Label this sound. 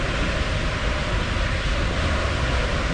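water slide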